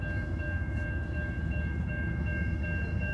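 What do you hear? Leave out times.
Diesel-hauled freight train approaching at low speed on street track, its locomotive's engine rumble growing louder.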